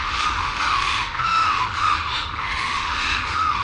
Sho, Izumi, Kagoshima Prefecture, Japan - Crane soundscape ...
Arasaki Crane Centre ... Izumi ... calls and flight calls from white naped cranes and hooded cranes ... cold windy sunny ... background noise ... Telinga ProDAT 5 to Sony Minidisk ... wheezing whistles from young birds ...